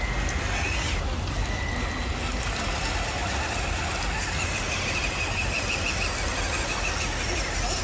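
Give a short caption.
Traxxas TRX4M 1/18-scale RC crawler driving slowly through shallow wet mud: a steady wet, trickling wash from the tyres churning the mud and water, with a faint high whine that comes and goes.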